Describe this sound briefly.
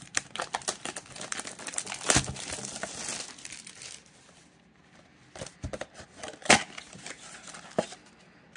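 Plastic shrink wrap being torn and crinkled off a cardboard trading-card box: irregular crackles with a few sharp snaps, in several spells with short pauses.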